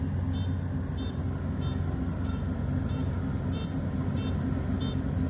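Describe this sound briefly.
Kubota ER 470 combine harvester's diesel engine running steadily while the machine manoeuvres.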